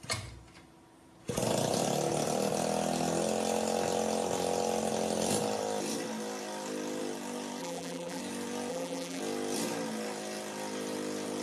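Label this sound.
motorcycle engine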